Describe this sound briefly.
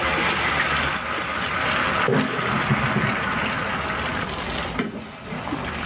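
Sliced hotdog frying in oil in a frying pan, sizzling, with a utensil scraping and knocking against the pan many times.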